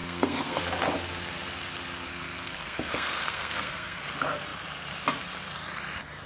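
Elephant apple slices with sugar sizzling in mustard oil in a pan while a metal spatula stirs them, with a few scrapes and knocks against the pan.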